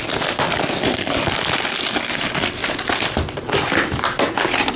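Plastic shrink-wrap being torn and peeled off a trading-card hobby box, a dense crinkling and crackling of cellophane.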